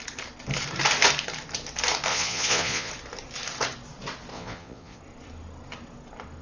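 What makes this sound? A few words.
card pack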